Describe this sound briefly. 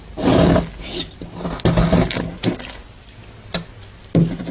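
Utility-knife blade shaving and scraping a bar of dry, crumbly white soap.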